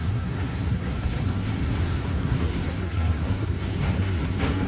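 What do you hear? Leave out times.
Intermodal freight train's container and tank-container wagons rolling past: a steady low rumble of steel wheels on rail.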